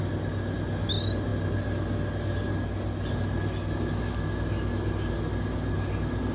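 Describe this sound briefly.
Common marmoset calling.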